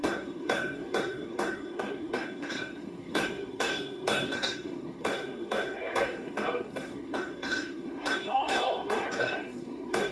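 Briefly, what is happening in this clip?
Hand hammer forging a red-hot bar of wootz crucible steel on an anvil.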